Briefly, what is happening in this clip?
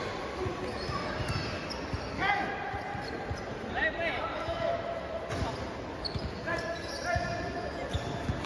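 A basketball being dribbled and bouncing on a hard tiled floor during a game, with players' and spectators' voices calling out over it in a large, echoing hall.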